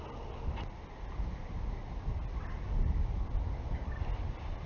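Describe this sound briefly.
Wind buffeting the action camera's microphone: a gusty low rumble that rises and falls.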